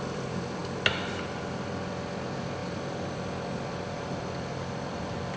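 WDS-720 BGA rework station running with a steady hum, and a single sharp click about half a second in.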